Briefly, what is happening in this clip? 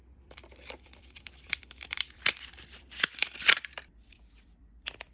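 Plastic and paper wrapping of an L.O.L. Surprise blind ball being torn open and crinkled by hand, with sharp crackles and clicks.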